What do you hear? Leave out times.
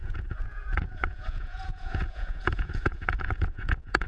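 Running footsteps on a concrete floor with gear and a gun rattling, over a steady low rumble of wind and handling noise on a head-mounted action camera.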